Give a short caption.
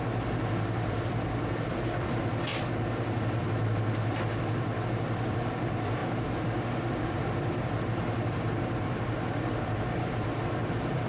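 Hand hammer striking hot steel bar stock on the horn of an anvil, bending it into the curve of an S-hook.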